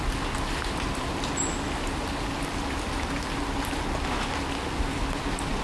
Starbeck Ave, Newcastle upon Tyne, UK - Rain, birdsong, Starbeck Avenue
Walking Festival of Sound
13 October 2019
Rain and quiet birdsong.
England, United Kingdom